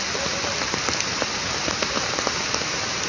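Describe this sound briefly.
Steady rain falling, a constant hiss made of many small drop patters.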